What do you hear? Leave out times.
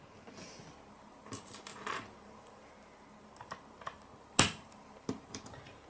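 K'nex plastic rods and connectors being snapped together and handled on a wooden tabletop: scattered faint clicks.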